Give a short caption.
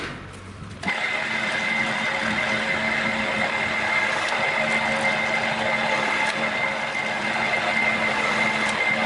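Sharp, irregular clicks of a spring-loaded automatic centre punch marking sheet metal.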